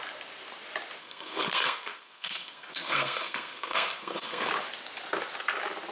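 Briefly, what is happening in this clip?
Sharp plastic clicks and snaps as the snap-together plastic case of a ViewSonic G Tablet is pried at by hand.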